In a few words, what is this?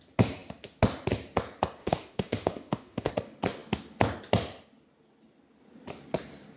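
tapping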